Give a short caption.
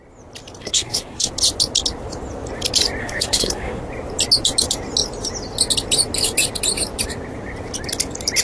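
Mouse squeaking.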